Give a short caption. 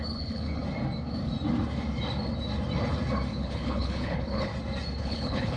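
Shantui crawler bulldozer working: its diesel engine runs steadily under load while the steel tracks squeal.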